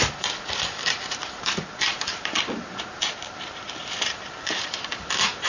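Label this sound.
kitten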